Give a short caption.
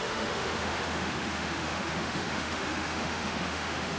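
Fish broth with tomatoes, limes and chillies boiling hard in a black pan over a wood fire: a steady bubbling hiss with a few faint clicks.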